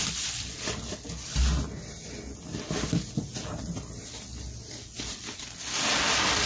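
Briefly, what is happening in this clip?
Soapy sponges squeezed and squished by gloved hands in a basin of thick foamy cleaning solution.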